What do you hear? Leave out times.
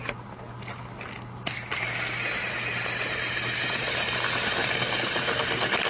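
Motorized toy trains running on plastic track: a steady whirring, rattling motor-and-wheel noise, with sharp clicks and knocks now and then.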